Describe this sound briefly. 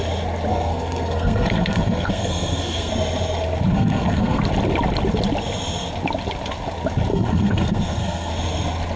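Underwater water noise, muffled.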